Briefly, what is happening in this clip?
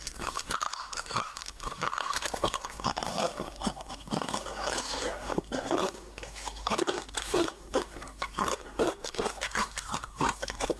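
Close-miked biting and chewing of frosty white ice chunks: a dense, continuous run of crisp crunches.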